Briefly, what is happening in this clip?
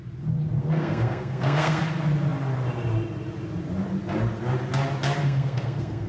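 Vehicle engine running, its pitch rising and falling.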